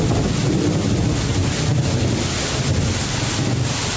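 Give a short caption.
Heavy rain pouring steadily onto a wet street, an even hiss of rain on pavement and puddles.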